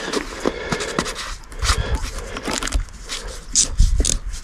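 Scattered light clicks, taps and rustling of hands working on an outboard engine's plastic fuel filter and hose fittings, with a louder rustle about four seconds in.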